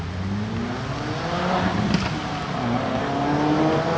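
A road vehicle's engine accelerating. Its note climbs steadily, drops briefly about three seconds in like a gear change, then climbs again. A single brief tap comes about two seconds in.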